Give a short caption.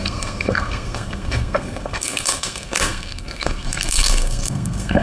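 Close-miked chewing of a mouthful of naan with rajma, raita and raw onion: wet, crunchy bites and smacking.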